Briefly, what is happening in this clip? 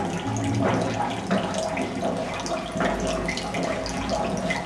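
Water trickling and splashing steadily from a small wall fountain into its shell-shaped stone basin.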